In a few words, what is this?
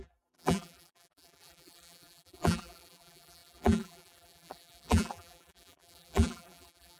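chopping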